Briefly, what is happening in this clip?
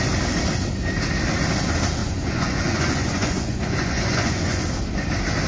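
Coal hopper cars of a freight train rolling past: a steady low rumble.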